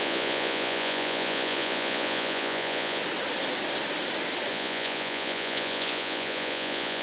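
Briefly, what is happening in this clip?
Steady hiss of heavy storm rain.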